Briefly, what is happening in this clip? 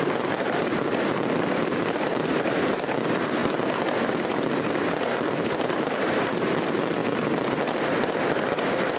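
Fireworks cakes firing continuously: a dense, unbroken run of rapid bangs and crackle with no pauses.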